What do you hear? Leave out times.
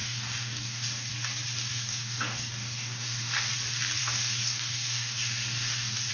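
Ground pork with onion and garlic sizzling in a nonstick frying pan while a spatula stirs and scrapes it, with occasional sharp clicks of the spatula against the pan. A steady low hum runs underneath.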